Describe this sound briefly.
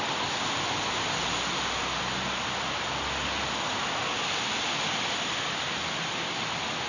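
Steady outdoor rushing noise with no distinct events.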